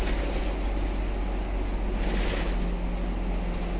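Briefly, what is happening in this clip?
Inside an ADL Dart SLF single-deck bus under way.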